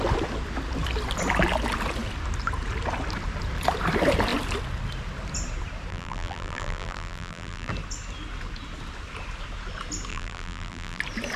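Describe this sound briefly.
Kayak paddle blades dipping and splashing in river water with each stroke, over the steady wash of water along the hull.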